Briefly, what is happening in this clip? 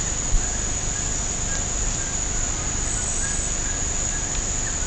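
Night insect chorus of crickets.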